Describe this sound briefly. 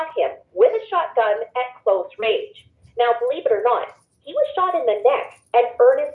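A person talking continuously, the voice thin and narrow as over a telephone line.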